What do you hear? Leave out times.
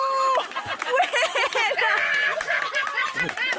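A group of people yelling, shrieking and laughing together.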